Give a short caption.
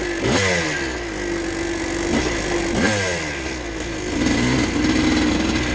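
1986 Kawasaki KDX200's two-stroke single-cylinder engine pulling the bike along.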